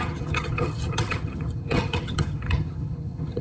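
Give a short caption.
A small deck of Lenormand cards being shuffled by hand: sharp taps and clicks of the cards.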